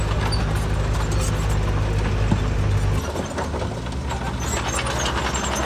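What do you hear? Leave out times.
Heavy diesel engine of construction machinery running steadily.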